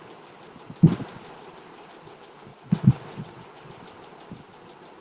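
A few dull low thumps over a steady background hiss: a strong one about a second in and a quick double one about three seconds in.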